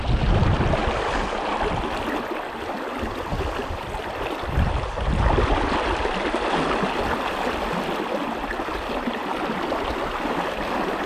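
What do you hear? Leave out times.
Flowing brook water, a steady rushing hiss.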